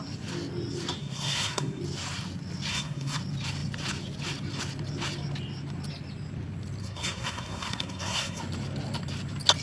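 Hands kneading freshly watered wheat-flour dough in a stainless steel bowl: irregular squelching and slapping of the wet dough, with scrapes against the bowl, over a steady low hum.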